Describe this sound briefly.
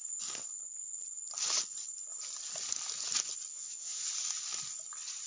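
A steady, high-pitched chorus of insects that holds through the whole stretch.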